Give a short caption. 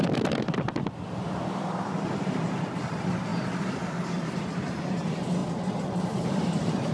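Wind buffeting and highway traffic noise through an open car window at speed.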